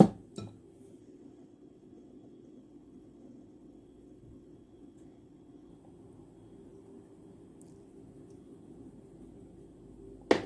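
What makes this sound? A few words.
glass bowl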